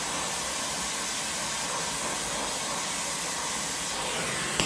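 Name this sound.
gas torch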